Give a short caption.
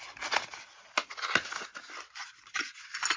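Hands opening a small cardboard box and handling clear plastic clips: scraping and rustling with a few sharp clicks.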